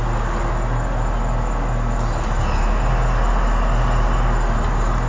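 Steady outdoor background of insect noise over a low hum, with a faint thin tone about halfway through.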